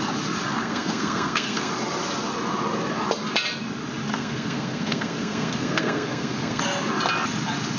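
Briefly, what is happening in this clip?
Steady rushing hiss of a commercial wok burner and water bubbling in the wok. Sharp clanks of a steel ladle against the wok and a perforated strainer come through it.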